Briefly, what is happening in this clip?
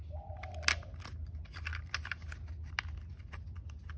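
Cheap plastic toy fire truck parts being pressed and snapped together by hand: a run of small clicks and taps.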